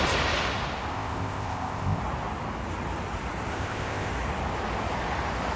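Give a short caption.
Jet noise from a Spirit Airlines Airbus A320-family airliner landing and rolling out on the runway.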